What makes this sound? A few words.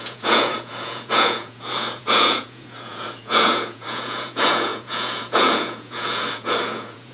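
breathing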